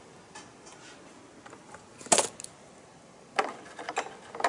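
Hard plastic clicks from the capsule holder of a Nescafé Dolce Gusto coffee machine as it is handled and the used capsule is taken out: one sharp click a little over two seconds in, then a quick run of clicks and knocks near the end.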